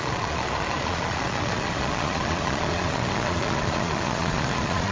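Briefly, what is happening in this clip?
Freightliner M2 106 truck engine idling steadily, a constant low hum.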